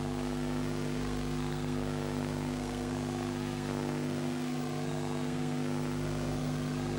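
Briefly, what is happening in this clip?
Steady electrical mains hum with a buzzy stack of tones and a faint hiss, unchanging throughout: the noise floor of a transferred silent cine film, not a sound of the scene shown.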